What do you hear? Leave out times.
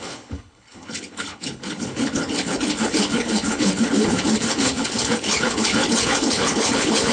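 Hand saw cutting through rigid PVC pipe.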